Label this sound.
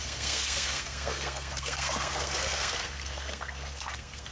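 water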